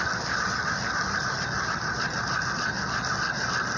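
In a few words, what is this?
fishing reel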